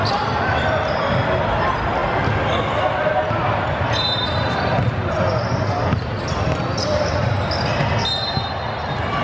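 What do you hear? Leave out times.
Basketball game sounds in a large, echoing gym: a ball bouncing on the hardwood court, brief high sneaker squeaks, and players' and spectators' voices calling out.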